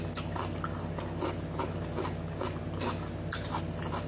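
A person chewing and crunching food, in faint, irregular crisp clicks, over a low steady hum.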